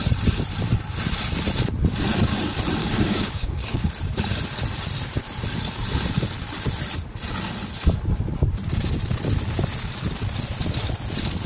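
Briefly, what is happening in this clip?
Wood lathe spinning a wooden blank while a hand-held gouge cuts it: a continuous rough cutting and scraping noise over the machine's running hum. The noise is broken by about a dozen brief dips.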